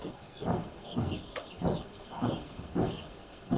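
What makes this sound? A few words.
chicken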